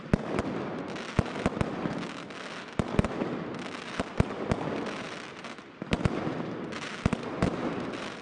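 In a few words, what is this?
fireworks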